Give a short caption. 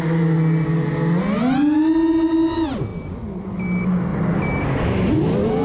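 FPV racing quadcopter's brushless motors whining on a 4S LiPo battery.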